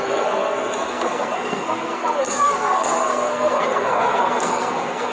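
Players' voices chatting in a large, echoing badminton hall, with a few sharp clicks from the courts now and then.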